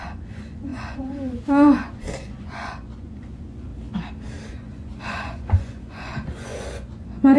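A woman gasping and breathing hard through pursed lips, in about a dozen short, irregular puffs, with a brief whimpering voice sound about one and a half seconds in. It is the distress of the burn from the extremely hot Paqui One Chip Challenge chip.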